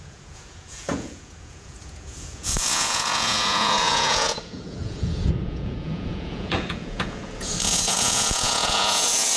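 MIG welding on car body steel: two bursts of the welding arc, a short one about two and a half seconds in and a longer one that starts near the end and keeps going.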